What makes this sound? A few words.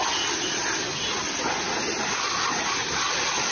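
pressure washer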